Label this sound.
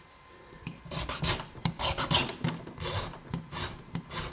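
file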